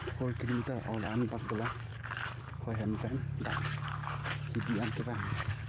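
A man talking in short phrases with pauses between them, over a steady low hum.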